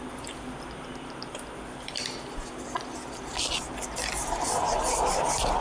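A person drinking water from a bottle: a few sharp clicks of the bottle being handled, then a stretch of drinking noise that grows louder over the last two seconds.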